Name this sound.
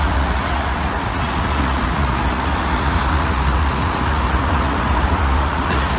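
traffic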